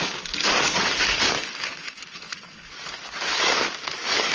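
Footsteps crunching and rustling through dry leaf litter and brush: several close crunching steps, a quieter stretch about two seconds in, then more rustling.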